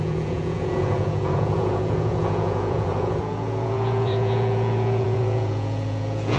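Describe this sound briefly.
Subaru WRX STI's turbocharged flat-four, just started after fitting new headers, up-pipe and wastegate, running loud.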